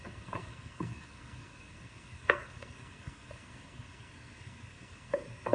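Light clicks and taps as hands fold and press paratha dough over potato filling on a round rolling board: a few small taps at first, the sharpest about two seconds in, and two more close together near the end.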